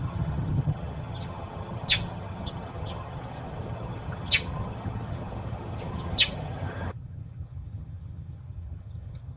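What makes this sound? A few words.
mockingbird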